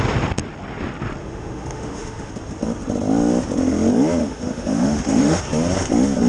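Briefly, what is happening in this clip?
KTM EXC 300 two-stroke enduro motorcycle engine under riding load, its revs rising and falling again and again with the throttle.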